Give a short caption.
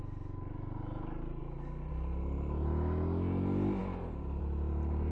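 F.B Mondial Pagani 300 single-cylinder motorcycle engine accelerating.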